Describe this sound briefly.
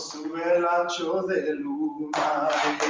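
Flamenco footwork.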